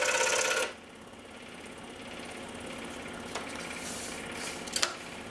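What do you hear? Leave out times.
Scroll saw running, its blade stroking up and down rapidly as it cuts a stack of three 1/8-inch basswood layers, a steady buzz.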